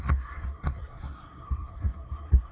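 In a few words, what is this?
bicycle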